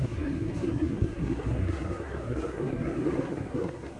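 Small passenger boat's engine running steadily with a low hum while the boat is under way, mixed with water rush and wind buffeting the microphone.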